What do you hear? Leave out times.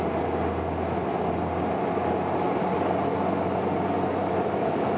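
Cabin drone of a Saab 340B in flight, heard beside its GE CT7 turboprop engine: a steady low propeller hum over engine and airflow noise.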